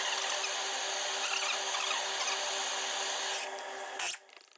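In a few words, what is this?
impact gun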